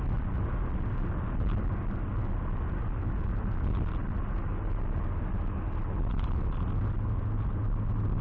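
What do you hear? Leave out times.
Turbocharged BMW E30's M20B27 inline-six engine running with the car under way, a loud steady engine and road rumble.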